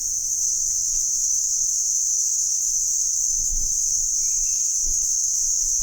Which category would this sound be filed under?
Soundscapes > Nature